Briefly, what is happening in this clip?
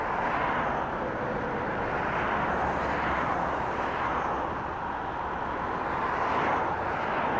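Heavy motorway traffic of lorries, vans and cars, with repeated rushes of tyre and engine noise as vehicles pass one after another.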